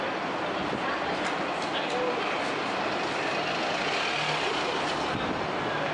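Busy city street ambience: a steady wash of traffic noise with passers-by talking in the background and a few faint clicks.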